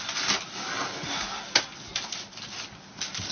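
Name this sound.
paper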